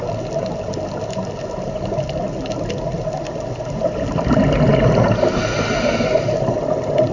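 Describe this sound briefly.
Scuba diver breathing through a regulator underwater.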